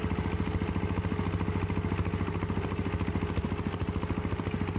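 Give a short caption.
Yanmar walking tractor's single-cylinder diesel engine running steadily while driving, with a constant whine over the engine note.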